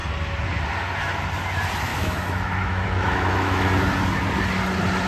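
Highway traffic: tyre noise and the steady low drone of semi-truck diesel engines passing on a divided highway, with a second steady engine tone joining about halfway through.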